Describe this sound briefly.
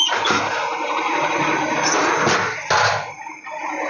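Concrete block making machine running, its hydraulic press working, with a steady hum.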